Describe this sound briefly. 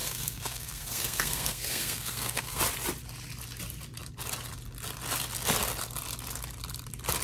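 Plastic packaging crinkling and rustling.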